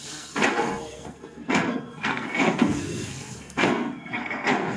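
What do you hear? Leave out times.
Tata Hitachi excavator's steel bucket scraping and clanking against rocky soil as it digs.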